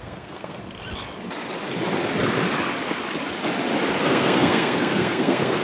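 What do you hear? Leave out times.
Wind and waves aboard a sailboat under sail: the sea rushing and breaking alongside the hull, with wind buffeting the microphone.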